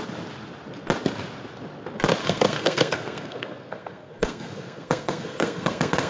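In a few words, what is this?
fireworks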